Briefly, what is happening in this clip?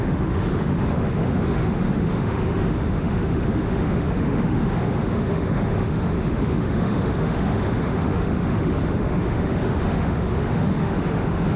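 Steady wind rush and engine noise from a motorcycle ridden at highway speed.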